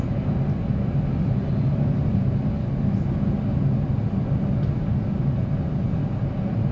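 Steady, deep noise of the Saturn V's five F-1 first-stage engines at the Apollo 11 liftoff, as launch-film audio played back over loudspeakers in a room.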